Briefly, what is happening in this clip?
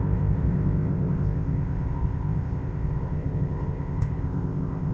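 Ford Mustang GT's 5.0-litre V8 running steadily under light load while the car drives along, a low even drone heard from inside the car.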